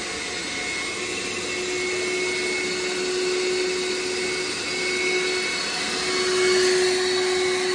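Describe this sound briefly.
Single-disc rotary floor scrubber running, a steady low hum from its motor and brush.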